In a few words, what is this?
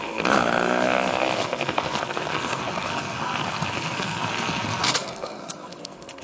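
motorcycle engine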